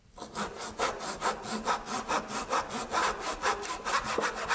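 Hand backsaw crosscutting a small piece of wood at 45 degrees, in quick, even rasping strokes that begin about half a second in.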